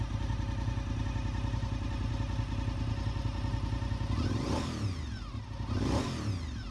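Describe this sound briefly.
2002 Honda RC51's 999 cc V-twin, through an Erion Racing aftermarket muffler, idling warmed up with the fast idle lever at the normal run position.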